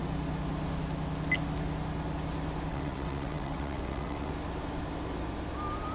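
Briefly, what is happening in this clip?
Steady engine drone and road noise inside a truck cab at highway speed.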